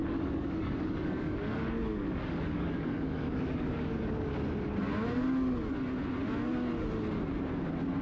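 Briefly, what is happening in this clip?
Lynx Rave snowmobile engine running under way, its pitch rising and falling again and again as the throttle is opened and eased off.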